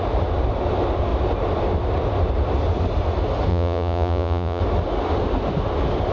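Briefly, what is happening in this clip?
CPH 'Tin Hare' diesel railmotor running steadily along the line, heard on board: a continuous deep engine drone mixed with wheel-on-rail noise and a few faint clicks.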